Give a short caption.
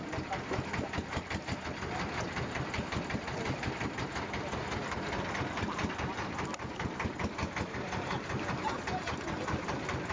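Engine of a klotok, a motorised wooden river boat, running with a fast, even chugging, the sound the boat is named after.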